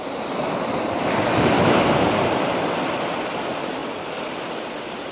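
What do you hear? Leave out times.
Sea waves washing.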